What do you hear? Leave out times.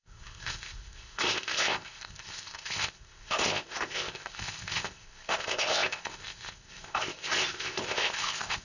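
Hand digging in stony dirt with a pick and a shovel: irregular strikes and gritty scrapes.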